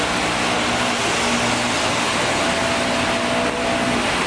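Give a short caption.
City traffic on a rain-wet road: a steady hiss of car tyres on wet asphalt, with a low engine hum that fades in and out as vehicles pass.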